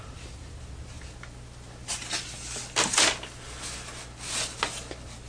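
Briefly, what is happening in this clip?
Flat sheets of laser-cut wooden kit parts being handled and shuffled, giving a few brief rustles and knocks of thin wood.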